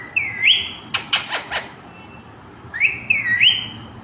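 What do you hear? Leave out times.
Baby Indian ringneck parakeet calling.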